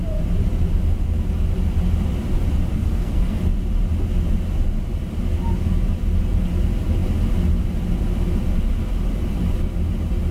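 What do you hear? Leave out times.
Steady low rumble of an Amtrak Southwest Chief passenger train in motion, heard from inside the passenger car: wheels running on the rails and the car's running noise.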